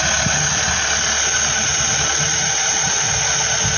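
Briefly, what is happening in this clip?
Backhoe loader's diesel engine running, a low rumble under a steady high hiss.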